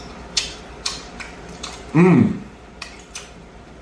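A man eating, with a few sharp mouth and cutlery clicks, and a short hummed "mmm" of enjoyment about halfway through, the loudest sound.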